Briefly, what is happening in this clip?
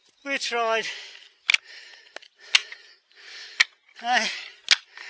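A man's voice laughing and exclaiming without clear words, in short downward-bending bursts with breathy gasps between them.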